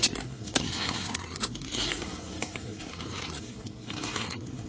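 Poker chips clicking and clattering against each other as a stack of chips is handled and gathered, a few sharp clicks over steady room noise.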